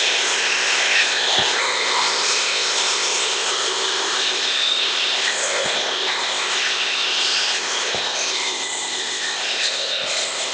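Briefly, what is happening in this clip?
Corded circular saw cutting green, full-dimension 2x4 lumber.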